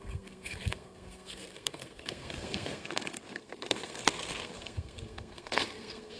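Honeybees buzzing in a steady hum over the open hive's frames, while a sheet of newspaper crinkles and rustles as it is peeled back off the top bars.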